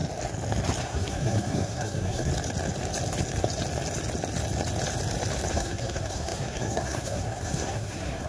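Burgers and onions frying in oil in a pan on a small wood-burning stove, a steady sizzle.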